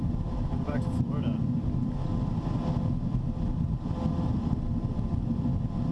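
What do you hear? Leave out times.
Cockpit noise of a Cessna Citation Sovereign twin-turbofan business jet rolling out on the runway just after touchdown: a steady low rumble with a faint steady hum over it.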